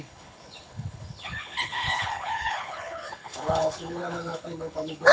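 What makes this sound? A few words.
rooster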